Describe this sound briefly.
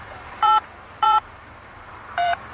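Touch-tone keypad beeps of a cellular car phone handset being dialled: eight short beeps at uneven spacing.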